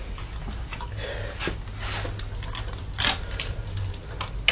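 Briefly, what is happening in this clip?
Irregular metallic clicks, knocks and scrapes as the spindle housing of a Bafang BBS01-type mid-drive motor is slid and worked by hand into a bicycle's steel bottom bracket shell.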